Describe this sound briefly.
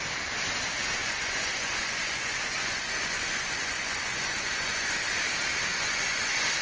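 Band sawmill's blade cutting teak: a steady, loud hiss with no break.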